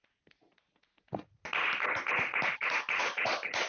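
Hand clapping from meeting participants, heard through a video call's audio. It starts about one and a half seconds in, after a near-silent gap and a single click, and then runs dense and irregular.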